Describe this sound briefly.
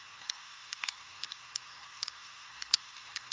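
Typing on a computer keyboard.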